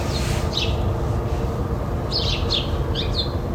Short clip on my iPhone of chickadees in a tree on my street in Vancouver. Skytrain is way off in the distance briefly